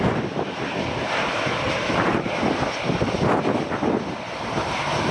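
Jet engines of a taxiing Airbus A320-family airliner running at low taxi thrust, a steady rushing noise, mixed with gusting wind buffeting the microphone.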